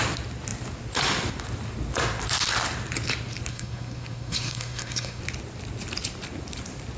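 Clear slime loaded with floam foam beads being poked and then squeezed by hand: four sharp pops in the first three seconds, then a run of softer crackling and squishing as it is kneaded.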